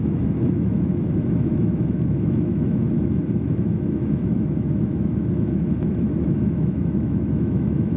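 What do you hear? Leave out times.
Steady cabin noise of a Boeing 737-800 climbing after takeoff, heard from a window seat over the wing: its CFM56-7B engines and the air rushing past make a deep, even drone.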